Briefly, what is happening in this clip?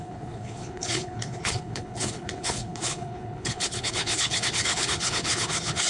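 Sandpaper being rubbed by hand over the epoxy-coated rim of a glittered stainless steel tumbler, smoothing rough spots in the first coat. It comes as runs of quick scratchy back-and-forth strokes.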